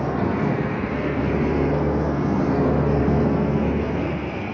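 Military radio channel hiss and static between transmissions: a loud, steady noise across all pitches with a few faint steady tones underneath.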